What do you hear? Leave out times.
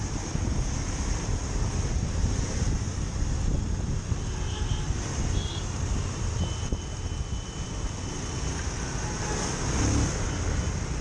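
Motorcycle riding in city traffic.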